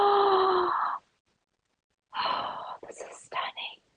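A woman's drawn-out breathy "ooh" of delight, about a second long, followed after a pause by soft whispered, breathy sounds.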